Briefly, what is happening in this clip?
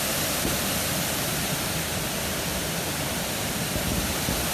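Waterfall pouring into a pool.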